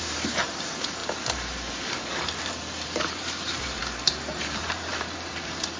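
Thick crab and potato curry sizzling in a wok as a wooden spatula stirs it, with scattered clicks and scrapes of the spatula against the pan. The masala is reducing uncovered and is stirred to keep it from sticking to the bottom.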